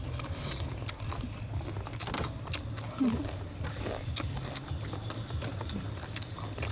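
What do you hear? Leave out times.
Crunching and chewing of crispy fried octopus: a run of sharp crackling crunches.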